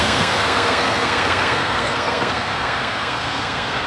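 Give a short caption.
Street traffic noise, with passing cars swelling up and fading away.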